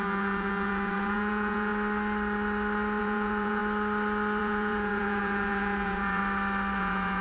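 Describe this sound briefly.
Finwing Penguin RC plane's electric brushless motor and pusher propeller running at high throttle in flight.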